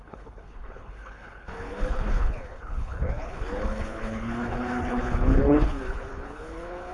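Twin small electric motors and propellers of a foam RC flying wing starting to whine about one and a half seconds in at launch, their pitch dipping and climbing several times with throttle, peaking just before the end and then dropping. They are running on an old 3-cell battery that the flyer finds short of power, with wind rumbling on the microphone.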